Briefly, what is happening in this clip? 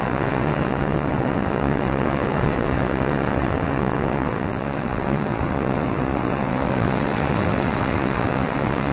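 Loud, steady rush of river whitewater rapids, heard close up from a kayak.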